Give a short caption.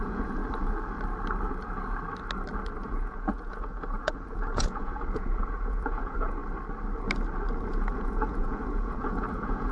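Mountain bike riding fast down a wet, muddy trail, heard from a camera mounted on the bike: a steady noise of tyres and air moving past, with sharp knocks and rattles as the bike hits bumps.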